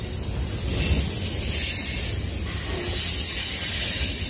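Union Pacific freight train's cars rolling past close by, coil steel cars on steel rail, giving a steady low rumble under a high hiss.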